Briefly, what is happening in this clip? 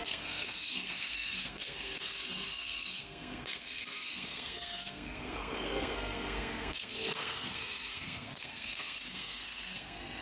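SWIFT automatic cable tie gun tying one tie after another.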